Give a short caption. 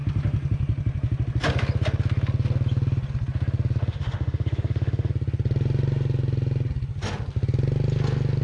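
Motorcycle engine running steadily under way.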